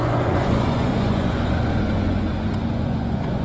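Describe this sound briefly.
Road traffic passing: a motor scooter, light trucks and a small car drive by with engines running, their engine pitch gliding up and down.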